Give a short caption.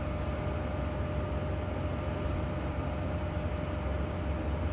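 Engine-driven tree-service machinery, a wood chipper and truck engine, running steadily at constant speed: a continuous drone with a steady whine over it.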